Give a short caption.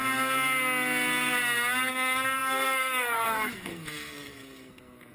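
Ski-Doo XM snowmobile's two-stroke engine revving hard while pulling through deep powder, dipping briefly early on.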